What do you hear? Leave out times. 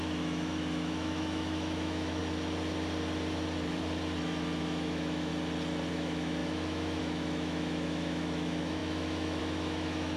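Kubota BX23S subcompact tractor's three-cylinder diesel running as a steady, loud drone under heavy load while it drags a fallen tree.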